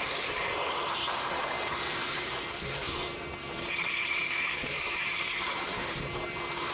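High-pressure spray wand hissing steadily as it blasts water and mist over a truck's engine bay, with a faint hum under it. It cuts off suddenly near the end.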